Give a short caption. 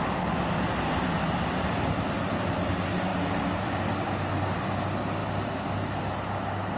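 A convoy of fire engines drives past: a VW Transporter, a Mercedes Unimog and two Mercedes Atego trucks.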